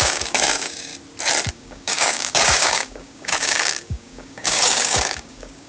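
Loose plastic LEGO tiles clattering and clicking against each other and against a plastic sorting tray as a hand rakes and picks through the pile, in a series of short bursts.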